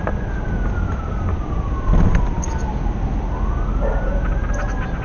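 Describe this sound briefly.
Fire-engine siren wailing, its pitch rising and falling slowly in long sweeps. A few sharp knocks and taps come from a crow pecking at a seed feeder.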